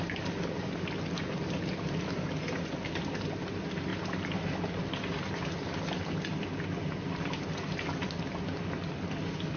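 Thick tomato-and-onion chicken curry bubbling hard in an aluminium pot, with scattered sharp pops and spits as bubbles burst through the thick gravy, over a steady low hum. The heat has been raised, so the sauce splatters a lot.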